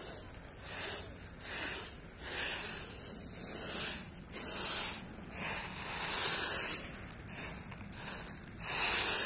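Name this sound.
footsteps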